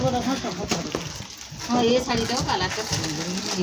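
A bird cooing softly under quiet background voices.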